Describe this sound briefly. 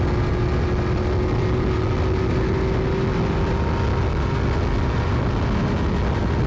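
Stadium Super Trucks racing at full throttle. First one engine note holds steady.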